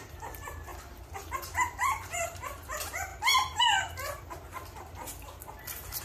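Three-week-old American bully puppy whimpering in a string of short, high cries, loudest about three seconds in.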